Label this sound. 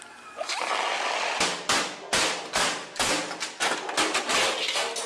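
door knocking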